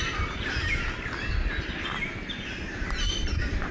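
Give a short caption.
Small birds chirping and twittering in quick repeated calls throughout.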